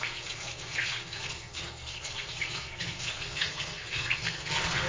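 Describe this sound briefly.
Water running from a kitchen tap into the sink as things are washed under it.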